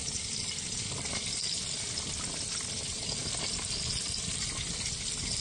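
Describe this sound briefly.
Steady outdoor background hiss with a faint low rumble, broken by a few small clicks.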